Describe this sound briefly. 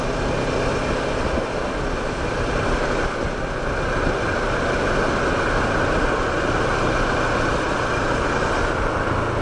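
Kawasaki Versys 650 parallel-twin motorcycle engine and wind rush heard from the rider's helmet-mounted camera while riding.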